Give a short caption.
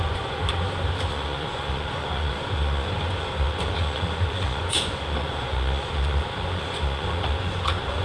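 Scattered sharp metallic clicks and taps, about a dozen, as a flat snap ring is worked into its groove in a 68RFE transmission clutch drum with a screwdriver, over a steady low background hum.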